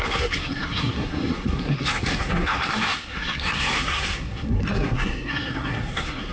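Mountain bike running down a dirt trail, heard through a camera mounted on the bike: a continuous rumble of tyres on the ground and wind, with frequent knocks and rattles as the bike goes over bumps.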